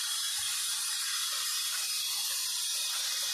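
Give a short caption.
Large band saw running and cutting a wooden beam lengthwise.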